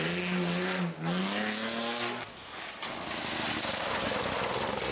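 Rally car engine at high revs on a gravel stage, the pitch dropping at a gear change about a second in and climbing again, then breaking off abruptly. A second rally car then comes up, its engine nearly buried in a rising rush of tyre and gravel noise.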